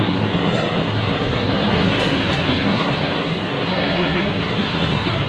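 A passing road vehicle: steady engine and road noise, held at one level, with no horn tones after the first half-second.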